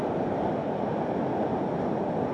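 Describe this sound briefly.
Surf washing onto a rocky shore.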